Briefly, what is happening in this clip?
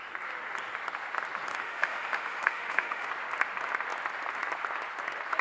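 Congregation applauding.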